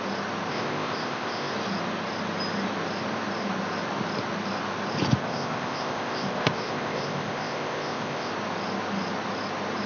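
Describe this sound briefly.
A cricket chirping steadily in a regular pulse over a faint background hiss.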